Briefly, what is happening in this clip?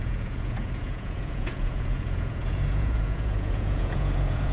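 Loaded diesel logging trucks passing close by.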